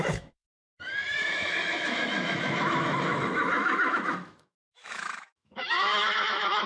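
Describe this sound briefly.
Horses whinnying: four separate whinnies.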